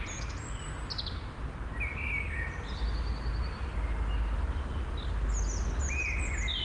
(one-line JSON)
{"title": "Südostviertel, Essen, Deutschland - essen, goebenstr 24, private garden", "date": "2014-04-09 06:15:00", "description": "A second recording, some minutes later - traffic increase\nEine zweite Aufnahme einige Minuten später. Sukzessive Zunahme des Verkehrs.\nProjekt - Stadtklang//: Hörorte - topographic field recordings and social ambiences", "latitude": "51.45", "longitude": "7.03", "altitude": "105", "timezone": "Europe/Berlin"}